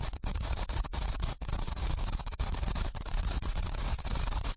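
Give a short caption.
Loud, steady wind rush on the camera microphone at highway speed, mixed with a Honda CB750's inline-four engine running at a steady cruise.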